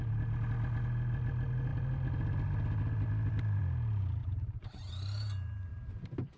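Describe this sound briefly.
Polaris snowmobile engine running at a steady throttle.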